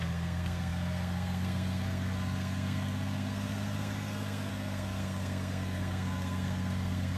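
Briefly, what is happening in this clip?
Nissan Patrol's diesel engine running at low revs while stuck in mud, its pitch drifting slowly up and down.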